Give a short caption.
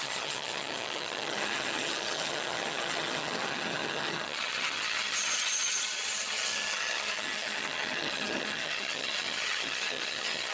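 A freight train headed by three diesel-electric locomotives (EMD SD70M-2, GE C44-9W and GE ES44AC) approaches and passes, the locomotive engines growing louder.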